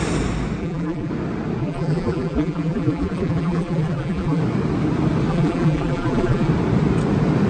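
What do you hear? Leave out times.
Rubber-tyred Montreal Metro train at the platform, its steady running hum with low motor tones growing slowly louder as it starts to pull out.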